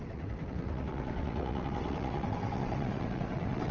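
Steady low engine rumble with a faint steady hum through the middle.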